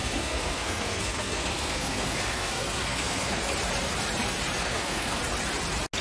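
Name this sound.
waterfall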